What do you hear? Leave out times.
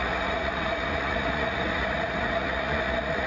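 Inside the cockpit of an F-16 fighter jet in flight.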